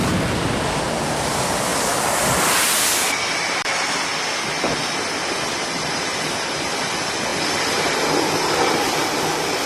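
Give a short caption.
F/A-18 Super Hornet jet engines running: a steady, hiss-like roar.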